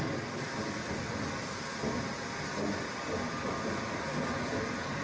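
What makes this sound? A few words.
steam locomotive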